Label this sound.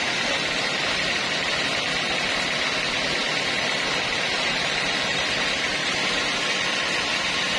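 band sawmill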